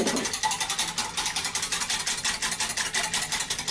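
A small whisk beating cornflour into beef stock in a glass measuring jug. The wires click and scrape against the glass in a fast, even rhythm.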